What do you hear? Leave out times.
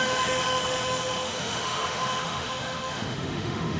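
YS-11 airliner's Rolls-Royce Dart turboprop engines on landing approach: a high whine that grows louder as the plane comes in low.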